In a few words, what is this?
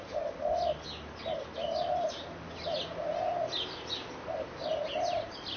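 dove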